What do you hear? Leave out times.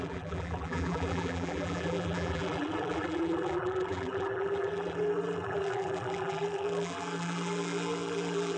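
Chevy pulling truck's big-block V8 at full throttle, hauling a pulling sled down the track.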